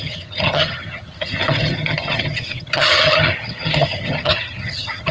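Dry cement lumps crumbled by hand: a few sharp crunches as chunks snap apart, with powder sifting down into a basin between them. The loudest crunch comes about two and a half seconds in and is followed by about a second of gritty hiss.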